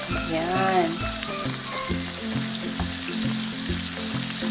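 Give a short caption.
Flour-and-egg battered squid deep-frying in hot oil: a steady crackling sizzle.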